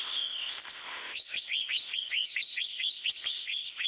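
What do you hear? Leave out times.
Green leafbird (cucak ijo) singing loudly in long runs of rapid, evenly repeated sharp notes, the staccato 'ngentrok' style, broken by a few short pauses.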